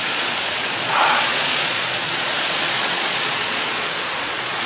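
Steady hiss of heavy rain and wet-road spray while riding through a downpour, with a brief louder swish about a second in.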